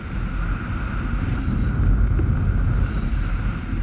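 Motorcycle running steadily at road speed, its engine mixed with heavy wind buffeting on the microphone.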